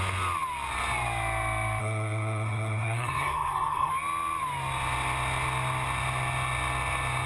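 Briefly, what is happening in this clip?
Electric motor and propeller of a Kyosho Calmato 60 RC plane converted to electric power, heard from its onboard camera: a steady motor whine whose pitch moves up and down a few times as the throttle changes.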